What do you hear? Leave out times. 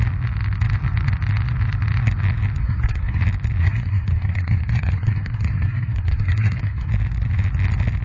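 Roller-ski wheels rolling over coarse asphalt, heard through a camera mounted on the ski: a loud, steady rumble with many small clicks.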